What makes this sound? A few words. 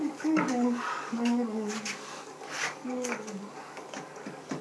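hand tools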